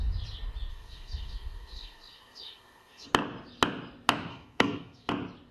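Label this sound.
hammer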